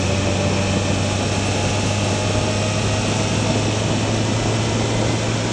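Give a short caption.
Motorcycle engine running under load on an uphill ride.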